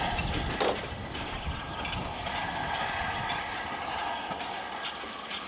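Steam locomotive running slowly with a steady hiss over a low rumble of wheels on track, with one sharp clank about half a second in; the hiss fades away near the end.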